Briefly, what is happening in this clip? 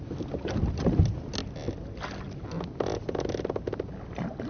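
Fishing reel being cranked to bring in a hooked trout, in short spells of rapid clicking over a low rumble.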